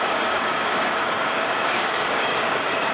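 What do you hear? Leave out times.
Steady helicopter cabin noise in flight: a constant rush with an unchanging turbine whine.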